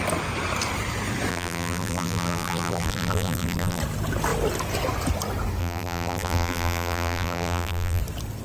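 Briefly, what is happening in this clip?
Shallow seawater lapping and sloshing softly, rising and falling in slow swells, with a steady low hum underneath.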